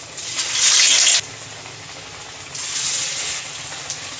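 Hot oil in an aluminium kadai sizzling as stuffed semolina cakes (suji kakara pitha) are lowered in one after another. The sizzle swells three times, about a second in, around three seconds in and again near the end, and settles to a lower hiss between.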